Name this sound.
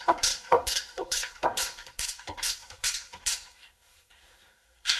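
ratchet wrench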